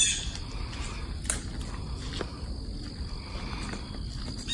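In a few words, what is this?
bird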